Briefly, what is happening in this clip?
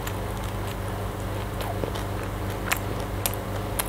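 A child chewing a soft bread roll filled with chicken and mayonnaise, mouth closed.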